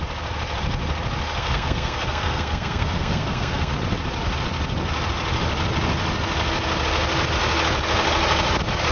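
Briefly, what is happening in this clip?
John Deere 6150R tractor's six-cylinder diesel engine running steadily under load as it pulls a mounted reversible plough through the soil.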